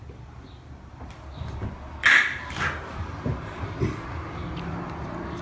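A single very loud tongue click, a sharp smack made by snapping the tongue off the roof of the mouth, about two seconds in, followed by a short ring of room echo. It reads 94 decibels on a sound meter.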